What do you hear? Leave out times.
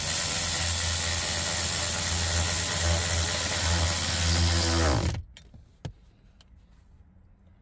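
Milwaukee cordless electric ratchet with an extension and socket whirring in three runs, a short one, a long one and a medium one, driving in the bolts of a lower dash trim panel. The long run winds down in pitch as the motor stops.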